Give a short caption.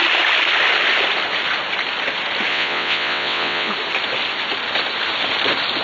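Wheels of a dog-pulled dryland rig rolling over a gravel track strewn with wet leaves: a steady crunching rush.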